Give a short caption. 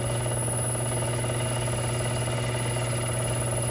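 Drill press motor running with a strong steady hum while the bit drills into aluminium bar stock.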